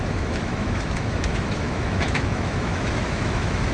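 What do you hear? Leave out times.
Tornado storm heard from inside a house through an old cell phone's microphone: a loud, steady rushing of wind and rain.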